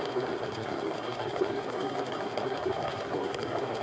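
Baby Lock sewing machine running steadily at a constant speed, stitching a long straight quarter-inch seam through quilting cotton strips.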